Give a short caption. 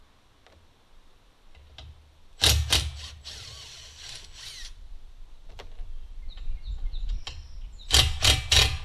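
Cordless power driver running in four short bursts, each a rapid clicking, as it backs self-tapping screws out of the trailer's roof rack.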